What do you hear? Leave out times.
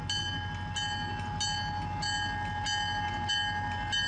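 Diesel locomotive horn sounding for a grade crossing.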